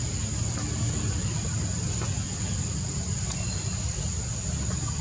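Insects trilling in one steady high-pitched note over a low steady rumble, with a few faint ticks.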